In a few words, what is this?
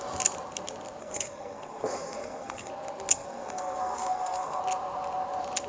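hum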